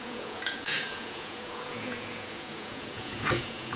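Vintage chrome table lighter's push-down mechanism clicking as its top is pressed: a sharp metallic snap about a second in and a softer click near the end.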